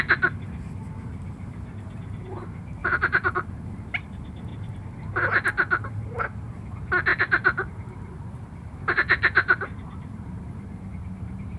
Higham Marshes, Gravesend, UK - Marsh Frogs Close Up
"Laughing" marsh frogs in breeding season, Higham Marshes, Kent, UK
South East England, England, United Kingdom, 5 June 2021, 22:00